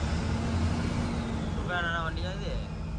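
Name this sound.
bus engine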